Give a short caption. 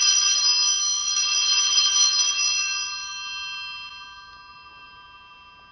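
Altar bell rung at the elevation of the chalice, marking the consecration of the wine.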